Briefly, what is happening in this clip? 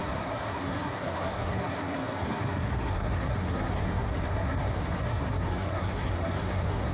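JR Hokkaido KiHa 183 series diesel railcar standing at idle: its diesel engine and what seems to be the onboard generator run with a steady, deep drone. The drone swells and eases slightly a couple of times.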